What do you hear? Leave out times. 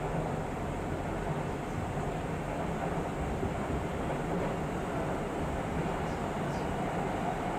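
Nagoya Municipal Subway 5050-series train with GTO-VVVF inverter control running under way: a steady rumble of wheels on rail, with a steady whine from the traction equipment.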